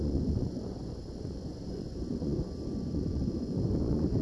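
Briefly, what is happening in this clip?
Low, uneven rumble of road traffic heard from a car waiting in traffic, with wind buffeting the microphone.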